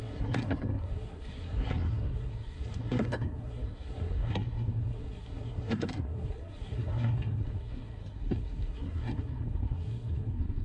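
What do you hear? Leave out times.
Steady low rumble of a car driving, heard from inside the cabin, with a few short sharp knocks scattered through it.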